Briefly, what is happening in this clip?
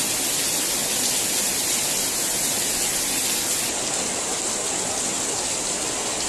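Heavy rain falling steadily, an even rushing hiss.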